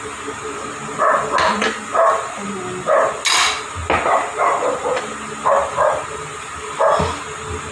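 A dog barking over and over in short barks, about once or twice a second, with a sharp click about three and a half seconds in.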